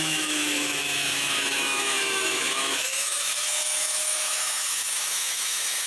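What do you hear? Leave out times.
Electric angle grinder cutting through a plastic car bumper, its whine wavering in pitch with the load.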